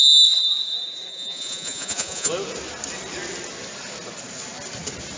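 Referee's whistle: one short, loud, high-pitched blast lasting under a second at the very start, stopping the wrestling action.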